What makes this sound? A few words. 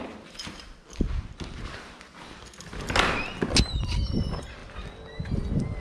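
door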